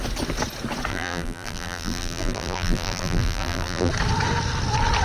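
Mountain bike rolling fast down dirt singletrack: tyre rumble over dirt and roots with rapid clicks and knocks of the bike rattling. A steady high whine joins about four seconds in.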